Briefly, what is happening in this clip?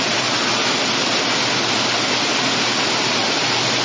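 Small cascading waterfall: water rushing steadily over low rock ledges into a shallow pool.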